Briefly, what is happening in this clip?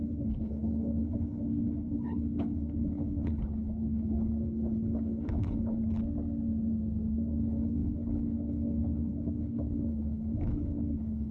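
Doosan 140W excavator running steadily, its engine and hydraulic pump giving an even drone with a steady whine, while the bucket works soil and stones with scattered knocks.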